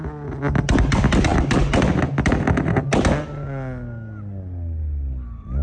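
Car engine revved hard, its exhaust popping and crackling in a rapid string of loud bangs for about two and a half seconds, then the revs falling away to a lower engine drone.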